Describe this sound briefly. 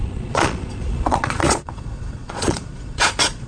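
Chef's knife chopping through a bunch of green beans onto a plastic cutting board.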